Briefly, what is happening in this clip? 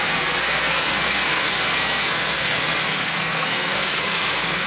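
Diesel engine of a loaded semi-truck running steadily as it pulls a trailer of sugar beets through soft, muddy field.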